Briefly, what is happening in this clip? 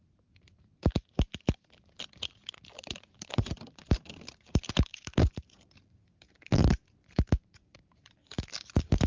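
Wrapping of an L.O.L. Surprise toy ball being peeled and torn off in strips.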